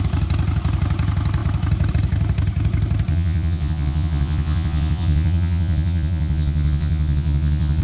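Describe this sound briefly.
Harley-Davidson FXSB Breakout's Twin Cam 103 V-twin idling steadily through aftermarket dual exhaust pipes, with a loud, even low beat.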